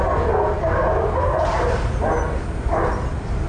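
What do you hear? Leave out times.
Several dogs barking in quick, repeated bursts, with short lulls between bouts.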